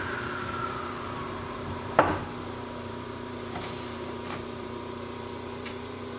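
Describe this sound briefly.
Table saw spinning down after being switched off.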